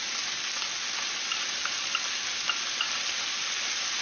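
Onions, chickpeas and potato sizzling in olive oil in a wok over a high gas flame, just after tamarind pulp has been added. A wooden spoon stirs them, with a few faint ticks about halfway through.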